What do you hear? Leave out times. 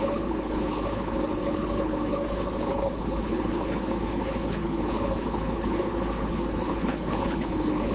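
JCB 3DX backhoe loader's diesel engine running steadily while the machine digs, a constant even drone throughout.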